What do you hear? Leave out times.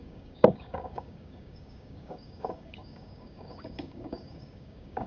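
Water splashing and sloshing against a kayak's hull as a big barramundi is landed alongside, with scattered knocks on the hull.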